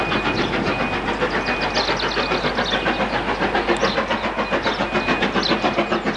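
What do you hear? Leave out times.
Steam locomotive hauling a passenger train past, its exhaust chuffing in a fast, even rhythm.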